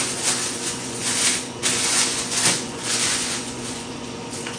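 Thin plastic bag crinkling and rustling in the hands as it is peeled off a block of cheese: a string of short rustles that thin out toward the end.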